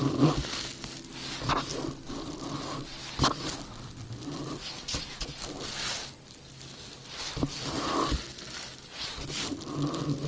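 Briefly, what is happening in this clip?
Bow-mounted electric trolling motor humming in short spurts, its low hum swelling and fading several times. A few sharp clicks come through.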